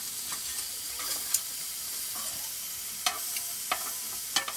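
Food sizzling steadily on a grill, with four sharp clicks spread through it.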